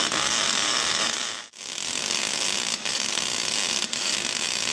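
MIG welder laying stitch welds on steel plate, a dense steady hiss of the arc. It breaks off for a moment a little under two seconds in, then starts again for a second, longer weld.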